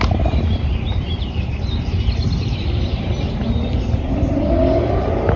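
Outdoor background with a steady low rumble and faint bird chirps; an engine rises steadily in pitch through the second half, like a vehicle pulling away nearby. A single sharp click comes just under half a second in.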